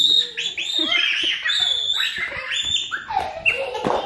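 A toddler's high-pitched squeals, a string of short rising and falling shrieks repeated several times.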